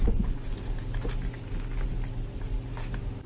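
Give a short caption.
A sheet of white paper being folded and creased by hand, with soft rustles and small crackles. A steady low hum runs underneath.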